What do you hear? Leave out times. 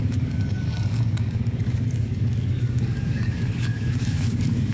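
A steady low rumble, with faint scattered clicks over it.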